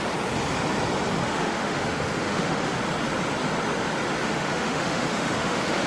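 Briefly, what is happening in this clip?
Sea surf washing onto a sandy beach: a steady, even rush of breaking waves.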